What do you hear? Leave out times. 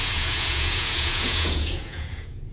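Water running from a washroom fixture.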